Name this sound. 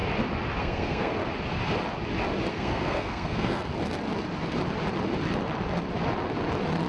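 jet bomber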